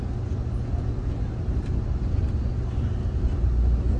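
Steady low rumble inside an Amtrak passenger car as the train backs slowly, with a faint click about two seconds in.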